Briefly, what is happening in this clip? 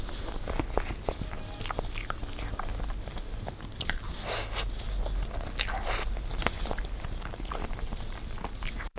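Close-miked eating of a soft whipped-cream cake: wet chewing and lip smacks in an irregular run of sharp clicks, with a metal spoon now and then against the paper tray.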